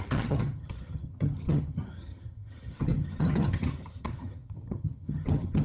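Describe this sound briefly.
Clunks and knocks of a kayak seat's tubular frame being set down and fitted onto the plastic hull of a Native Watercraft Slayer Propel 10 fishing kayak: a string of separate thunks.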